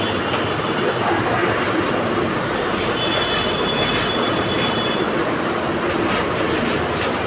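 Marker pen writing on a whiteboard: faint squeaks and strokes over a steady background hiss, with a thin squeak about two and a half to four and a half seconds in.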